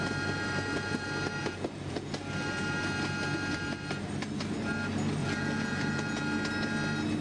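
Miniature train's horn sounding four blasts, long, long, short, long: the standard signal for approaching a grade crossing. Under it the train's engine runs steadily.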